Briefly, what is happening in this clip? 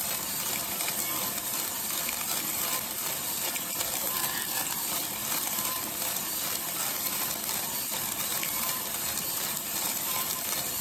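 600 g of green coffee beans clattering and rattling continuously as they tumble in a 3 kg Mill City roaster's rotating drum, turning at about 40 rpm. The sound is steady throughout.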